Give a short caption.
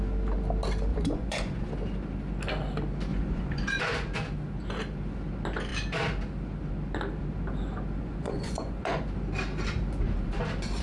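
Bar tools clinking: scattered sharp knocks of metal shaker tins, glassware and bottles being set down and handled.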